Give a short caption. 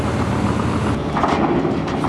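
A Komatsu PC800LC excavator's diesel engine runs steadily under load.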